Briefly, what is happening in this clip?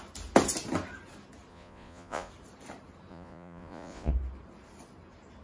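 Husky puppy pulling a cardboard box and plush toy down from a door handle and tussling with it on a tile floor.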